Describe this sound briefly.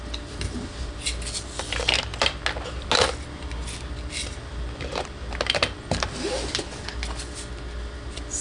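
Scattered light clicks and taps of small plastic Tic Tac containers of diamond-painting drills being handled and set into a clear plastic storage box, a few of them sharper than the rest.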